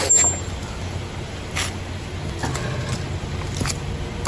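Heavy touring motorcycle being pushed backward by hand with the engine off: a steady low background with a few scattered scuffs and clicks as it rolls, and a sharper knock near the end.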